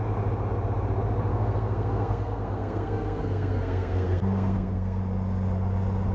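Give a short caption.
Heavy diesel engine of earthmoving machinery running hard.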